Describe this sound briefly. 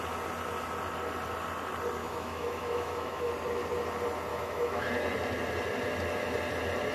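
KitchenAid stand mixer motor running steadily with a whine made of several steady tones.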